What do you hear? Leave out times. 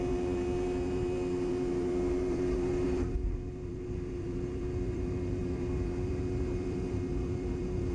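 Cabin sound of a Boeing 717-200's tail-mounted Rolls-Royce BR715 turbofans at takeoff thrust: a loud steady drone with a constant whine over a rumble, heard through the takeoff roll and into the climb.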